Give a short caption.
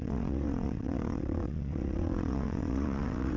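Motocross dirt bike engine heard close up, revving up and down repeatedly as the bike is ridden around a dirt track, the pitch rising and falling with the throttle and gear changes.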